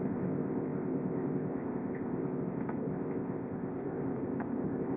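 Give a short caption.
Steady cabin noise of an Airbus A330-300 with Rolls-Royce Trent 700 engines, descending toward landing: the even rush of engines and airflow heard inside the cabin.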